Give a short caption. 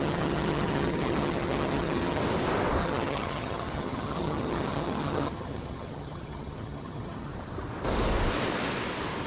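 Ocean surf breaking and washing up a sandy beach, a steady rush that swells and eases as each wave comes in and draws back.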